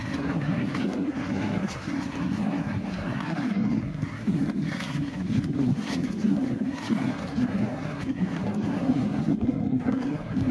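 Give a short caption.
Heavy wind buffeting the microphone of a camera on a downhill mountain bike at speed, a steady low rushing, with frequent clattering knocks from the bike running over rough trail.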